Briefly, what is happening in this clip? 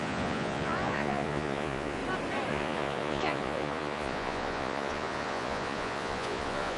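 Steady wash of surf on a sandy beach, with faint voices now and then.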